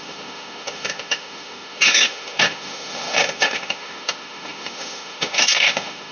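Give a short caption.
Small parts and tools being handled: irregular clicks, taps and short scrapes, over a faint steady hum.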